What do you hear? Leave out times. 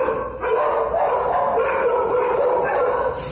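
Many dogs barking, yipping and howling at once in a shelter kennel block: a steady, unbroken din of overlapping calls.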